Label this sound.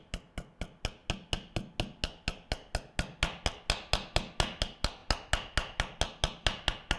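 hammer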